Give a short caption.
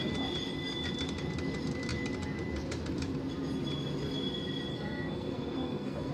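Tram rolling along with a steady low rumble and scattered clicks from the running gear, its wheels squealing on the rails in long, high, steady tones.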